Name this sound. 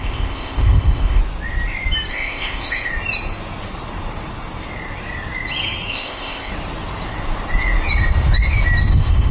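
songbird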